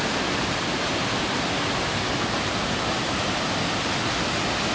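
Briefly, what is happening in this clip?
Waterfall.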